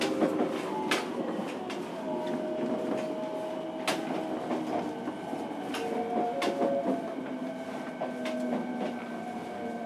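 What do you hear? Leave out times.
Cabin sound of a Fukuoka City Subway 1000 series train converted to VVVF inverter drive, slowing: the inverter whine sounds in several tones that fall in pitch, over wheel clicks at the rail joints and a few sharp knocks.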